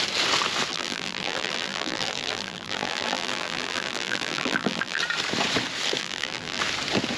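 Plastic garbage bags crinkling and rustling as they are handled and pulled open, with many small crackles and clicks from the packaging and bottles inside.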